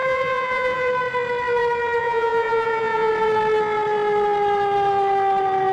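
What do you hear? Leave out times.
Fire engine's siren winding down: one loud, unbroken tone slowly falling in pitch throughout.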